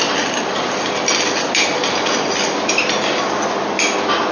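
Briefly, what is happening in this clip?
Laboratory glassware clinking and knocking against a glass bench top as a pipette, a volumetric flask and small beakers are handled. There are scattered light clinks and taps.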